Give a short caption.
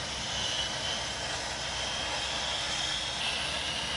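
Oxy-fuel cutting torch cutting through 20 mm steel plate: a steady hiss of the gas and oxygen jet.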